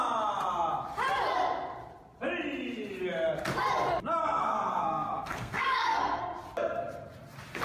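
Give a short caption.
Children's and adults' voices calling out over thuds of bare feet stepping and stamping on foam mats as the group moves through a taekwondo form, in a hall with some echo.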